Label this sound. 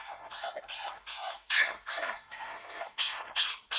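puppy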